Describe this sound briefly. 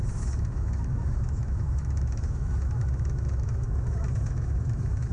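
Cabin noise in an Airbus A350-1000 during landing: a steady low rumble of engines and airflow.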